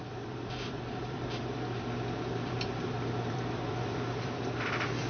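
Tjernlund 4-inch in-line exhaust fan running steadily with a low hum, pulling the fluxing smoke off a pot of molten lead. A few faint taps of a steel stirring rod in the pot.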